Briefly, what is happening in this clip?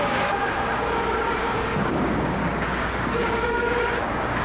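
Ice hockey game sound at rink level: a steady wash of skates on ice and rink noise.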